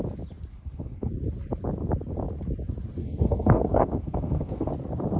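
Wind buffeting the phone's microphone in irregular low rumbling gusts, loudest about three and a half seconds in.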